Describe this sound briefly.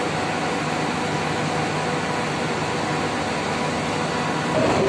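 Steady hum of an air-cooled chiller running.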